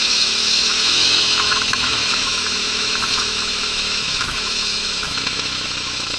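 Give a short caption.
KTM 990's LC8 V-twin engine running as the bike rides a dirt track, its revs rising and falling under a steady wind hiss.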